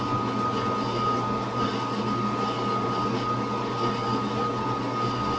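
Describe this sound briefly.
Drill press running steadily with a twist bit cutting a hole in a metal angle piece: a constant motor hum with a steady high whine over the noise of the cut.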